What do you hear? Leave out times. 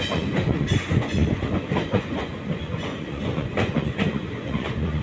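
Passenger train coaches running along the track, heard from an open coach doorway: a steady rumble with wheels clacking over the rail joints.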